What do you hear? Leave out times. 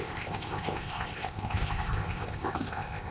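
Water pouring steadily from a tubewell outlet pipe into a concrete tank, with splashing as water is scooped by hand.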